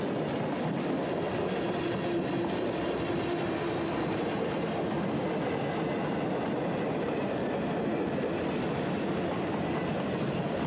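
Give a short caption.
A CSX freight train's tank cars and covered hoppers rolling past close by.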